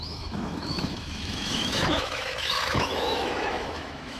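Brushless electric motor of an Arrma Kraton 4S V2 RC truck whining as the throttle is worked, its pitch rising and falling, with two hard knocks about a second apart around the middle.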